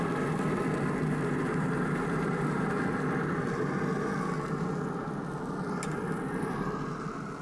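Steady whir of a Pit Boss pellet grill's fan running, easing off a little in the last few seconds, with one sharp click about five and a half seconds in.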